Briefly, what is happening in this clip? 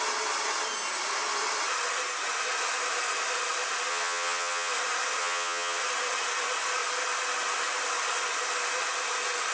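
Table saw running and ripping wood along the fence: a steady, loud motor-and-blade noise with a constant whine.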